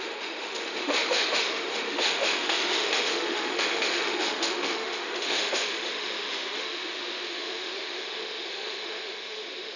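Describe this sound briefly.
A JR DE10 diesel-hydraulic locomotive running light past close by, its diesel engine running.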